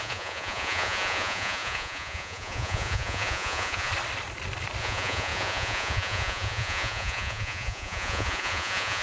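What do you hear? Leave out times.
Skis hissing over snow with wind rushing and buffeting the microphone on a downhill run.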